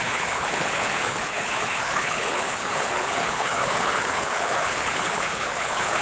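Heavy rain falling on a street and pavement, a steady dense hiss that keeps an even level throughout.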